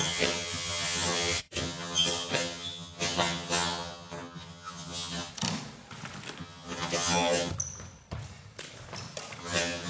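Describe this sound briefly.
Squash rally: sharp, irregularly spaced cracks of racket strikes and the ball hitting the front wall and floor, with short high squeaks of shoes on the court floor.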